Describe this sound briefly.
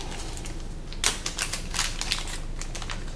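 Small plastic hardware bag crinkling as it is opened and handled.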